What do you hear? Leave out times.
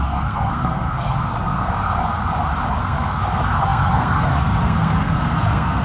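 Golden Dragon XML6125 city bus running steadily at a standstill.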